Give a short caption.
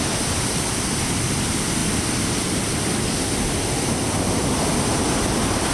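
Ocean surf breaking and washing up a sandy beach: a steady, unbroken rush of waves.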